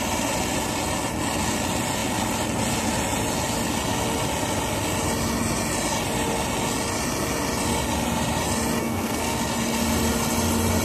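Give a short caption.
A hand-held propane torch burning with a steady hiss, played on the generator tube of a 1970s Coleman 425E camp stove, while the stove's diesel-fed burner flares with a ragged yellow flame. The generator is not getting hot enough to vaporise the diesel for a stable blue flame.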